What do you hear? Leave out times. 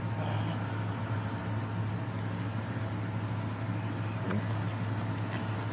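Steady whirring hum of a box fan running, with a few short knocks from a husky puppy chewing and pawing a rubber Kong toy and a plastic cup.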